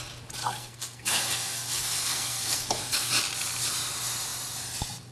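Water flicked onto a hot gas stovetop, sizzling and spitting, with several recordings layered together. A lighter crackle with a few spits comes first; from about a second in it thickens into a dense, steady sizzle that cuts off suddenly just before the end.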